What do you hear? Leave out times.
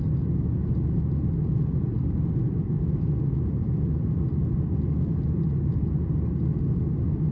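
Steady loud cabin rumble of a Boeing 737-800 climbing out after takeoff: its CFM56-7B turbofans and the airflow over the fuselage, heard from a window seat over the wing.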